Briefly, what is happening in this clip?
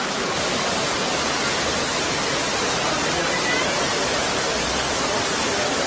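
Floodwater from a flash flood rushing through streets: a steady, unbroken rush of churning muddy water, with faint voices underneath.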